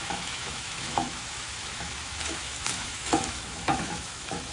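Ground-beef picadillo with potato and onion sizzling in a pan as it is stirred, with a steady frying hiss and a few scrapes and taps of the stirring utensil against the pan.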